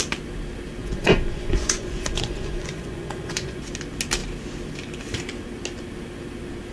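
Scissors snipping open a foil trading-card booster pack, with one loud sharp snip just under one and a half seconds in. Lighter clicks and rustles follow as the pack and cards are handled.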